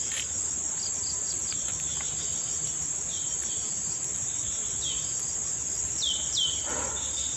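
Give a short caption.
Steady high-pitched drone of insects, crickets or similar, with scattered short bird chirps.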